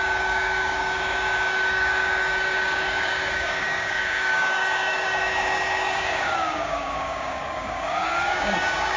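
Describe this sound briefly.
Louvredo restoration curl dryer (a hot-air styling brush) running steadily on high mode with a whine over rushing air.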